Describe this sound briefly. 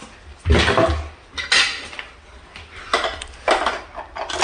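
Irregular rustles and rattles of a Casdon toy Dyson vacuum's hard plastic parts and its packaging being handled.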